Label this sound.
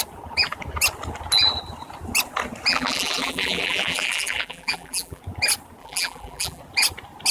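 squirrel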